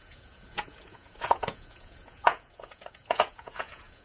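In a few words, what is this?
knocks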